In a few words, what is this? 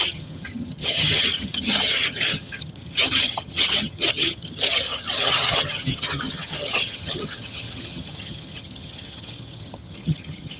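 plastic bag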